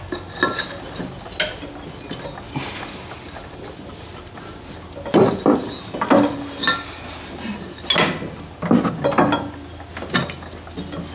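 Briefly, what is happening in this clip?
Irregular light clicks, knocks and rubbing as a rubber deck belt is fed by hand around the pulleys and idlers of a zero-turn mower's steel cutting deck.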